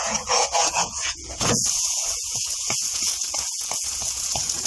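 A wooden spatula scraping and rubbing under a thick egg-and-cheese flatbread in a nonstick frying pan, then a thud about one and a half seconds in as the flatbread is flipped over. After that the pan sizzles steadily as the raw side fries on the oiled surface.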